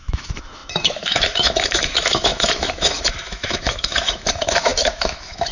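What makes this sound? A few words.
handling noise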